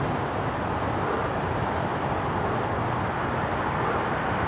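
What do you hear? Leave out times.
Steady rush of wind and tyre noise from a road bike riding at about 22 mph, heard through a camera mounted on the bike.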